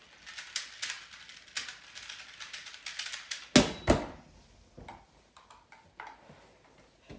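Rapid clicking and rattling of a small two-by-two puzzle cube being turned fast in a speedsolve, then two loud sharp knocks about three and a half seconds in as the finished cube is set down and the timer is hit, followed by a few lighter taps.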